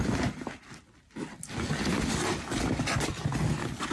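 A fabric shoulder bag being handled and turned over: irregular rustling of the bag's fabric with small clicks and knocks as a zip is worked, starting about a second in after a brief pause.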